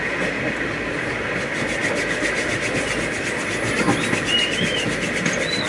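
Moving passenger train heard from inside a carriage: a steady rumble that does not let up. A short high whine rises and falls about four and a half seconds in.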